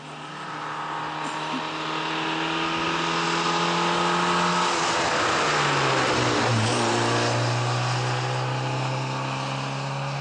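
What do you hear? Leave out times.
Polski Fiat 125p rally car's four-cylinder petrol engine revving hard as the car drives past at speed. The engine note drops and climbs again several times, with brief dips in loudness between passes.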